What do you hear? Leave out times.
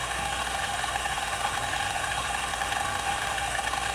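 IBM 0665-53 5.25-inch MFM hard drive running a benchmark, its heads seeking rapidly over the spinning platters with a loud, steady buzz.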